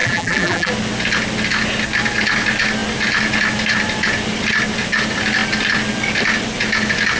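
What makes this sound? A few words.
clicking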